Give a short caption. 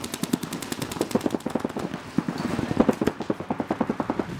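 Paintball markers firing in fast, continuous streams of sharp pops, several guns overlapping.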